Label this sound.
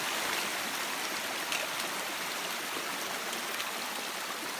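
creek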